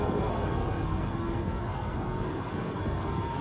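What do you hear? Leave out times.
Air Canada Express De Havilland Dash 8-400 turboprop passing low on approach, its engines and propellers droning.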